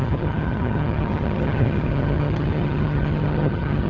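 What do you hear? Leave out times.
Motorcycle engine running at a steady road speed, with wind noise on the microphone.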